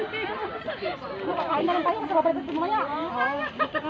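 People talking: continuous chatter of voices, with no other distinct sound standing out.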